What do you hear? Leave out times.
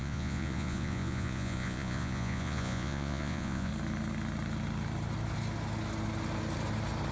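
Lawn mower engine running steadily, its pitch wavering slightly now and then.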